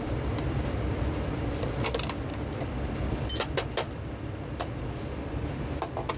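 Sharp clicks and clacks of hand tools and the plastic base parts of a small oscillating fan being handled during disassembly, over a steady low rumble. The loudest are a quick group of three clicks a little past halfway.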